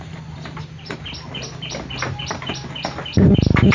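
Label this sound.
bird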